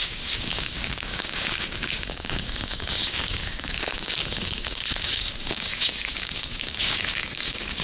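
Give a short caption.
White rubber gloves rubbing and brushing against and around the ears of a binaural microphone.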